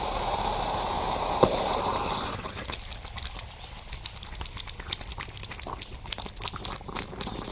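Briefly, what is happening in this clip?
Water poured onto something very hot inside a coconut hisses and boils hard, opening with a sharp crack and scattered pops.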